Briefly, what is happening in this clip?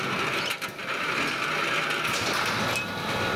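JBF KW 765 automatic yarn ball-winding machine running, a dense mechanical clatter and whir.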